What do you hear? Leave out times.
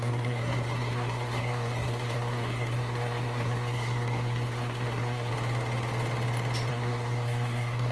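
8mm movie projector running: a steady, unchanging mechanical whirr with a strong low hum.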